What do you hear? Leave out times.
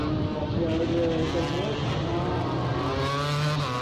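Several 250cc crosskart engines racing around a circuit, their pitch rising and falling as they accelerate, lift off and shift gears, with more than one engine heard at once.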